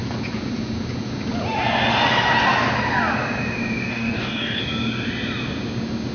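A horse whinnying: one loud call with gliding pitch, starting about one and a half seconds in and lasting nearly two seconds, followed by thin, steady high-pitched tones.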